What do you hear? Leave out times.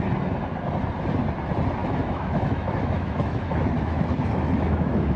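Indian Railways express passenger coaches rushing past close by at speed.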